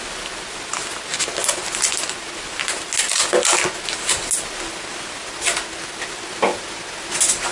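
Paperback book handled and laid on top of a stack of books on a kitchen scale: a run of small rustles, taps and clicks, loudest about two and a half to three and a half seconds in, with a few more near the end.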